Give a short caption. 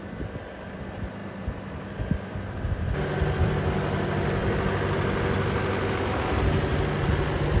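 A John Deere tractor's diesel engine running.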